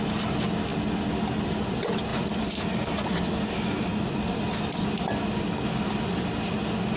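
Scattered small clicks and knocks of metal as a Ford Taurus water pump is worked loose by hand from the engine block, the sharpest click about one and a half seconds in, over a steady low hum.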